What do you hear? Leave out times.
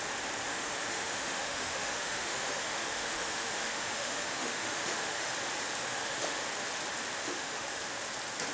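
Heavy downpour of rain falling steadily on concrete paving and roofs, with a few louder close drips.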